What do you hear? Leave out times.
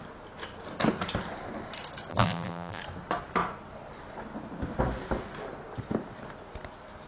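Cardboard shipping box being cut open and unpacked by hand.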